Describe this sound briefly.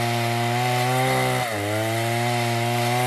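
STIHL two-stroke chainsaw running at high revs while ripping along a log.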